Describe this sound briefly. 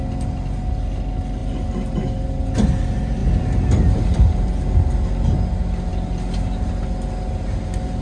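Interior running noise of a Kawasaki C151 metro train slowing into a station.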